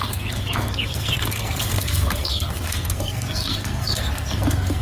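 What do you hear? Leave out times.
A group of Pekin ducklings peeping and chirping continuously while they feed, with many quick short calls overlapping.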